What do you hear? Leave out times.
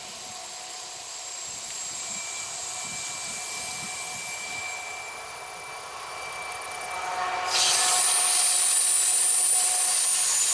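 Two SNCF BB 67400 diesel locomotives with Pielstick engines, working in multiple, hauling Corail coaches past: loud engine and wheel noise.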